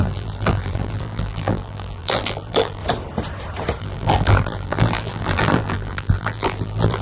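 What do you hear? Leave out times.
Irregular clicks, taps and knocks of a screwdriver and gloved hands working on the plastic wheel-arch liner and its Torx bolts in an Audi A3's front wheel well.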